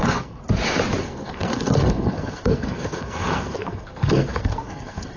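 Hands rummaging through a cardboard box: crumpled packing paper rustling and things being shifted, with several sharper knocks and thumps.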